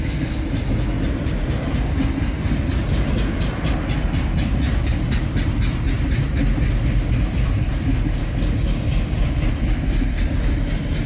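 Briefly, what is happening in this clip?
Container wagons of a freight train rolling past with a steady rumble and regular wheel clicks, fading away as the last wagon passes.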